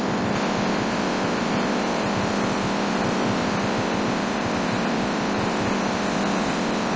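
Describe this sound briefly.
Steady rushing air and hum of a laminar flow hood's blower forcing air through its filter.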